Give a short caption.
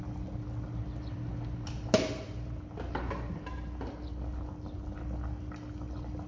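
A stainless steel pot of fish and vegetable soup boiling on the stove, bubbling steadily over a constant low hum, broken by a few sharp knocks.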